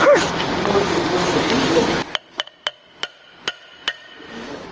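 Small hammer tapping a bearing into an aluminium differential housing: about six sharp metal strikes, from a little past halfway in, each leaving a ringing tone, and one more strike near the end.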